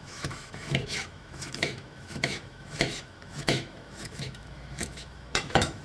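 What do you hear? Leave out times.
Kitchen knife chopping artichoke against a cutting board.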